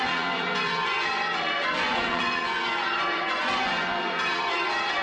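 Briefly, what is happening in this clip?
A ring of ten church bells swinging and striking in quick, unbroken succession, heard close up from inside the bell chamber, as the bells are rung down.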